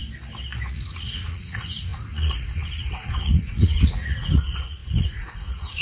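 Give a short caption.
Steady high-pitched chorus of insects, crickets or the like, trilling without a break, with soft low bumps now and then.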